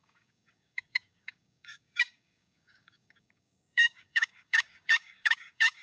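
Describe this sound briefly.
Turkey yelps.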